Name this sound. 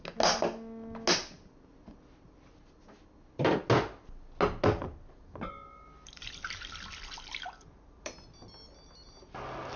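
knife chopping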